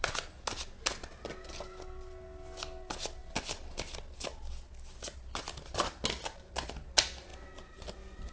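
A tarot deck being shuffled by hand: a long, irregular run of quick card clicks and flicks.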